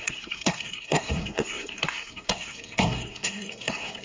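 A perforated metal skimmer knocks and scrapes against a metal basin as raw chicken pieces are stirred and turned, about two sharp clinks a second.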